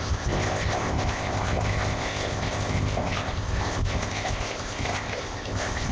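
Wind rumbling on the microphone over a choppy pond, with small waves lapping. There is one brief knock a little after three and a half seconds in.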